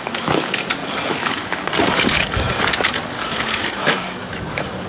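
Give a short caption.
Footsteps crunching on dry fallen leaves and dry, gritty soil.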